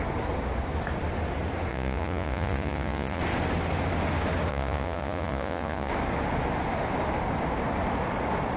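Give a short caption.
Steady city background noise, a continuous traffic-like rumble with a low hum underneath and no distinct events.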